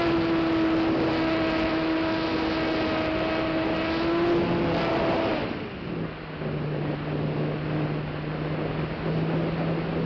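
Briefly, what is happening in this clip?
Model Yak aerobatic plane's motor and propeller heard from onboard over wind rush.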